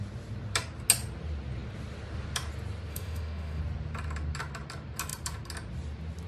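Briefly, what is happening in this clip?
Scattered metallic clicks and clinks of an open-end wrench and steel parts as an ATV's steering tie-rod end is fitted to the knuckle and its nut tightened.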